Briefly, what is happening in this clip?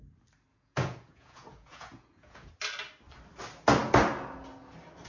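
Kitchen clatter on a stainless-steel counter as a metal baking tray is cleared away and a cutting board is set down: a series of sharp knocks.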